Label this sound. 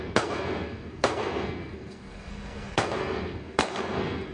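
pistol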